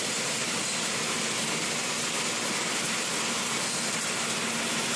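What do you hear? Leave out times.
Steady running noise of a bus at highway speed, heard from the driver's cabin: engine drone and tyre and road noise.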